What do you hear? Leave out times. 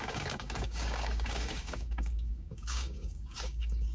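Close-up chewing of a crispy breaded boneless chicken wing in hot honey sauce: an irregular run of crunches and wet chewing from the mouth, in a car's closed cabin.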